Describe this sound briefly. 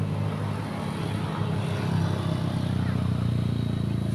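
A motor vehicle's engine running nearby.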